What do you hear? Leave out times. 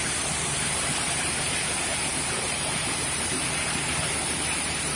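Oxy-fuel cutting torch on a Koike IK-70 circle-cutting machine hissing steadily as its oxygen jet burns through 50 mm steel plate.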